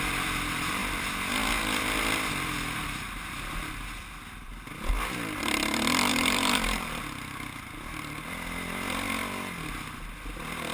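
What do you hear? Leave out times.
Dirt bike engine revving up and falling back again and again as the bike is ridden over rough ground, with clatter and scraping.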